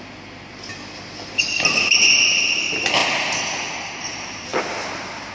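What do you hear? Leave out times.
Badminton rally in an echoing sports hall: sharp racket strikes on the shuttlecock at irregular intervals.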